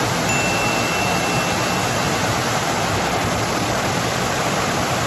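Waterfall pouring into a pool: a steady, loud rush of falling water.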